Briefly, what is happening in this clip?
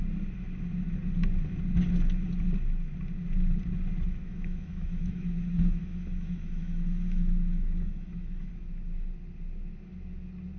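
P38 Range Rover's engine running slowly, heard from inside the cab.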